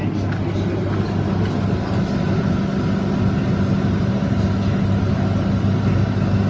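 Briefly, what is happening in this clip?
Saltwater aquarium pumps, such as the wave maker powerhead, running with a steady low hum.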